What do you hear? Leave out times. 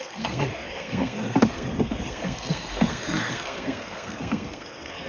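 Small waves lapping and slapping against a small boat's hull, with irregular soft knocks and a few sharp clicks.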